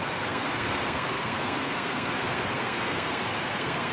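River water pouring over a low weir, a steady rushing noise from the swift current.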